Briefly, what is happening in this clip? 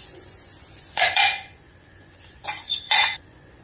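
Butter melting in a hot nonstick frying pan with a faint, high sizzle.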